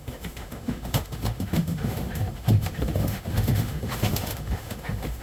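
Golden retriever puppies' paws padding and clicking on wooden deck boards, a scatter of irregular light knocks with one louder thump about two and a half seconds in.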